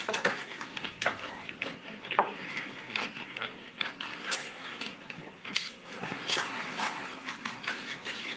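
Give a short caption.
Close-miked eating of saucy udon noodles and chicken: wet chewing and mouth smacks with irregular clicks throughout, over a faint steady hum.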